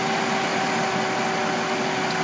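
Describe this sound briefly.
Massey Ferguson 7624 tractor's six-cylinder diesel engine running steadily as it hauls a silage wagon, a constant drone that grows louder as the tractor draws near.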